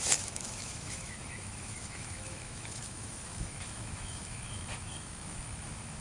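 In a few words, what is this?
outdoor ambience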